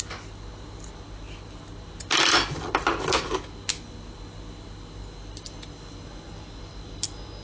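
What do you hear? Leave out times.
Small clicks of metal and plastic parts being handled.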